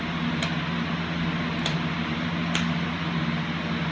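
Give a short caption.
Steady low hum with an even hiss, broken by a few faint clicks.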